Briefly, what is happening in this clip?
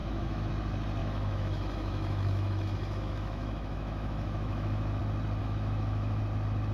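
Belarus 510 tractor's four-cylinder diesel engine running steadily under load while it drives a wheat thresher, the engine's low hum and the thresher's working noise blended into one steady din.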